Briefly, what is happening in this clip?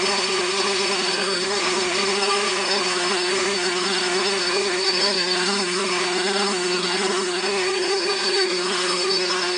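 CNC router spindle running steadily while its cutter mills slots into a plywood die board. It makes a continuous machine whine and hum with a band of cutting noise, and the lower hum dips briefly a couple of times.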